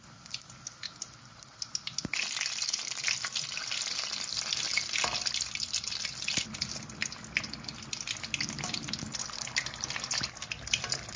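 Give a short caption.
Chicken samosas deep-frying in hot oil in an aluminium kadai.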